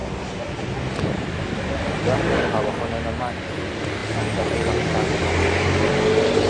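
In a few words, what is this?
vehicle engine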